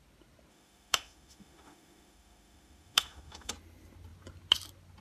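Four sharp, separate clicks of a rare earth magnet knocking against the steel-cored crankshaft position sensor as it is handled, with faint rustling between.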